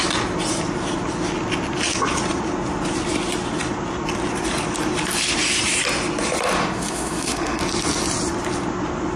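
Cardboard and paper packaging being handled: a slim card box lifted out and its paper sleeve slid off, with rustling and light taps. The loudest is a sharp click about six and a half seconds in, over a steady low hum.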